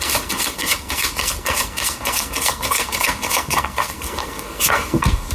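A deck of tarot cards being shuffled by hand: a fast run of light card clicks, about five a second, then two louder knocks a little after four and a half seconds in.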